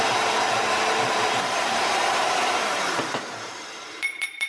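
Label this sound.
band saw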